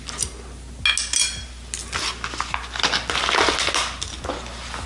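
Crinkling and light clicks and taps of things being handled at a kitchen counter, among them a white plastic spoon set down on a ceramic plate. The loudest sharp clicks come about a second in, and a second cluster comes around three to four seconds in.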